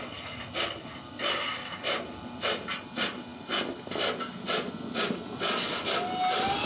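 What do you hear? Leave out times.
Oxford Rail Adams Radial 4-4-2T model locomotive's ESU LokSound V4 sound decoder playing steam exhaust chuffs through its small onboard speaker, the beats quickening as the model gets up speed and fading as it runs off.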